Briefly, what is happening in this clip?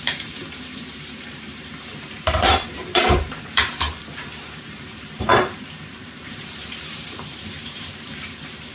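Chopped onions frying in olive oil in a frying pan, a soft steady sizzle, as boiled carrot slices are tipped in from a cutting board. Several sharp knocks of the board and utensils against the pan and the worktop come through.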